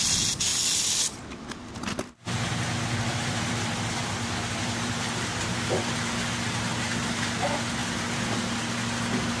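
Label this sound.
TIG welder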